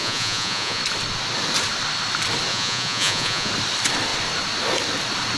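Steady rush of running stream water, with a thin, high, steady tone over it and a few short sharp clicks.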